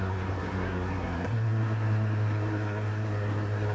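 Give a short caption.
Suzuki Hayabusa's inline-four engine and exhaust running under way, recorded on the bike. The note jumps abruptly in pitch several times and glides up and down in between as the throttle and speed change.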